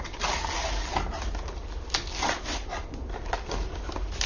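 Product packaging being handled and opened by hand: a rustling stretch near the start, then scattered crackles and snaps, the sharpest near the end.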